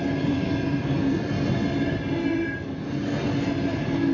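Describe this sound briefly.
Passenger coaches rolling past at speed.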